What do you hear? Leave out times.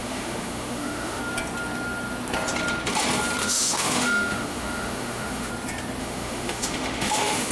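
Automated Packaging H-100 semi-automatic bag sealer cycling bag after bag.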